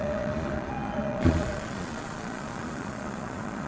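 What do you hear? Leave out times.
Tokyo Metro Ginza Line 1000-series subway train running, heard from inside the car: a steady running noise.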